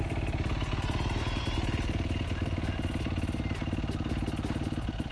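Yamaha YZ450F's single-cylinder four-stroke engine idling steadily, run after a fresh oil change to circulate the new oil before the level is checked on the dipstick.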